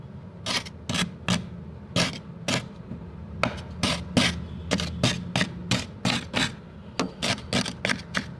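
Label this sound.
freezer frost scraping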